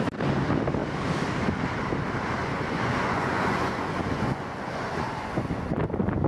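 Amtrak Northeast Regional train hauled by two AEM-7 electric locomotives passing close by at speed, a steady loud rush of wheels and wind. About five and a half seconds in it gives way to quieter sound with a few sharp clicks.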